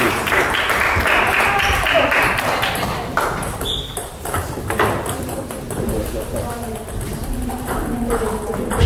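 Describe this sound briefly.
Table tennis ball being played.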